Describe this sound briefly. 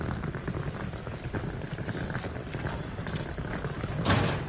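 Footsteps of several people walking across a concrete pad, over a steady low rumble.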